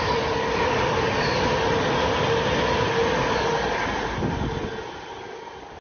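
Avanti West Coast Class 390 Pendolino electric train running past the platform: a loud, steady rumble of wheels on rail with a held whine. It fades over the last couple of seconds and cuts off abruptly near the end.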